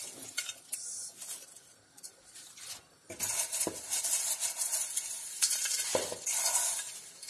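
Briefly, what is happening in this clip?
Browned dried noodles tipped and pushed by hand from an enamel bowl into a pot of boiling water.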